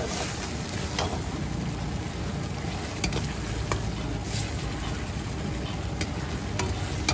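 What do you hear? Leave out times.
A metal ladle stirring and scraping a sizzling Manchurian sauce around a wok.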